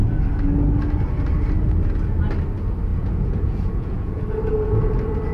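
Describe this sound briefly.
Elevated metro train running, heard from inside the passenger car: a steady low rumble of the wheels on the rails.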